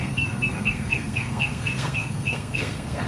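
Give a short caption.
Outdoor ambience.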